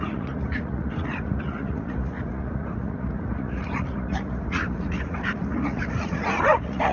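Two dogs, a German Shorthaired Pointer and a coyote-hybrid dog, play-wrestling with short yips and whines, getting busier and louder in the second half, with a few higher whining yelps near the end.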